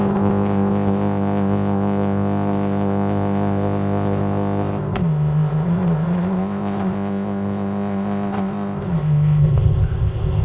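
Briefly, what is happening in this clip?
Motorcycle engine running under way, holding a steady pitch at cruising speed, falling away as the bike slows and climbing again as it accelerates. The pitch jumps abruptly a few times where separate recordings are joined.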